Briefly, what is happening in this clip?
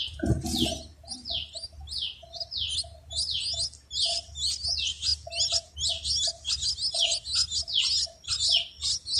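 Nestling songbirds begging.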